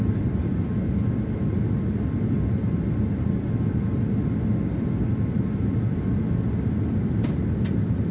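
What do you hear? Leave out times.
Steady cabin noise of a Boeing 787-9 in flight: an even, low rush of engine and airflow heard from inside the cabin.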